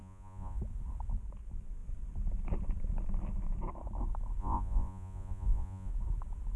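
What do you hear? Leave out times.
Underwater sound picked up by a submerged camera: a dense, muffled low rumble of water moving around the housing as the snorkeler swims, with a few brief louder bubbling bursts.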